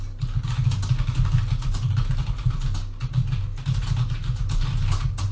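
Fast, continuous typing on a computer keyboard, the keystrokes carrying a heavy low thud.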